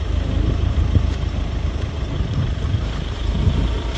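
Vehicle engine idling with a steady low rumble.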